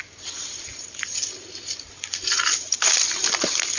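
Apple tree leaves and twigs rustling as a hand pushes into the branches to pick an apple, with a few sharp cracks; soft rustling at first, then a loud burst for about a second near the end.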